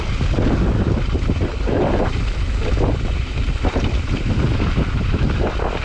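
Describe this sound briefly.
Wind rushing over the camera microphone on a fast mountain-bike descent, with the Specialized Kenevo SL e-mountain bike's tyres crunching over loose gravel and rock and the bike rattling over repeated bumps.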